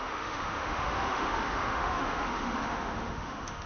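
A car passing on the road: its tyre and engine noise swells about a second in and fades away again, over a steady low rumble of wind and rolling noise.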